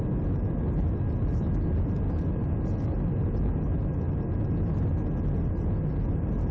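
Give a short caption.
Jet airliner's engines running at takeoff power during the takeoff roll, heard inside the cabin: a loud, steady, deep roar with a faint steady whine above it.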